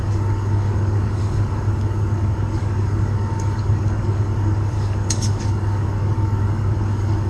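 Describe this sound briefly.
Metal fork and spoon scraping and clinking against a ceramic plate, a few sharp ringing clinks.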